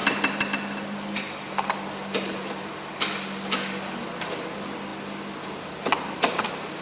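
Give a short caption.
Motorised plywood sculpture folding its hinged panels down.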